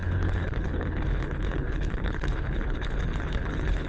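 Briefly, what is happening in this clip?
Snowmobile engine running steadily under way, with heavy wind rumble on the microphone.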